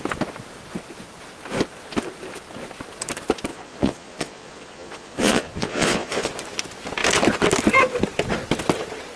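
Boots crunching on gravel, with scrapes and knocks as a heavy 8x8 timber post is slid down into a dug post hole and stood upright. Scattered short sounds, with the loudest cluster about seven seconds in.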